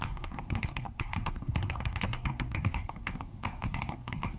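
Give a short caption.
Typing on a modded Akko 5075S mechanical keyboard with Gateron Milky Yellow linear switches: fast runs of keystrokes with a 'creamy' clack, broken by a few short pauses.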